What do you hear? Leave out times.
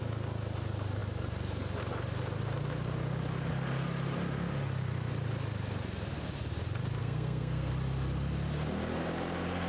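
Motor scooter's engine running on the move.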